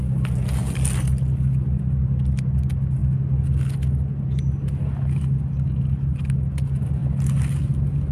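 A steady low hum runs throughout, with faint crackles and rustles of dry leaf litter as mushrooms are picked by hand from the forest floor, and a sharper crackle about half a second in.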